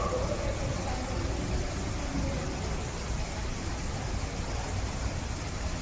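Steady hiss of background noise with no distinct events.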